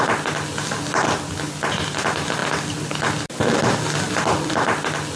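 Scattered light clicks and taps over a low steady hum, with a brief drop-out about three and a half seconds in.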